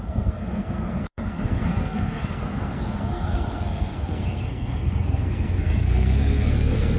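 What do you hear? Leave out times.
A car, a white SUV, drives past close by.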